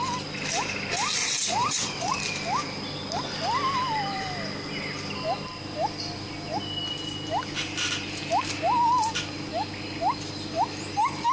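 Animal calls: many short rising chirps, some ending in a brief trill, repeating irregularly over a steady low hum, with a couple of sharp clicks about a second in.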